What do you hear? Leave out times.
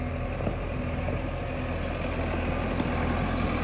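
Tractor diesel engine running steadily, with scattered knocks and rattles.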